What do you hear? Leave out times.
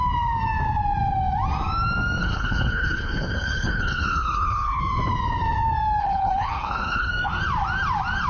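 Emergency vehicle siren going through its modes. First come two long wails that rise and slowly fall.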